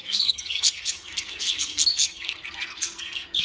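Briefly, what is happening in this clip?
A flock of budgerigars chattering and warbling in a dense, unbroken stream of high chirps and squawks.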